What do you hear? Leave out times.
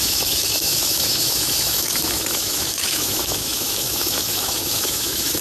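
Metal ladle scooping wet boiled sugar palm seeds (dac) in an aluminium colander: wet sloshing and stirring sounds with scattered clicks of metal on metal.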